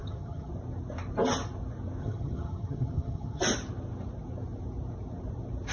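Yorkshire terrier sneezing three times, short breathy bursts about two seconds apart, the first the loudest.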